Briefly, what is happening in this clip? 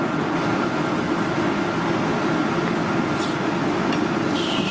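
Steady, loud rushing background noise with a faint steady whine, and a few soft knocks of a cleaver slicing cooked conch meat on a bamboo cutting board.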